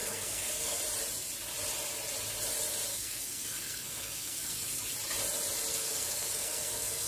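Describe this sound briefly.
Kitchen tap running steadily into a sink as skinned red snapper fillets are rinsed by hand in a colander.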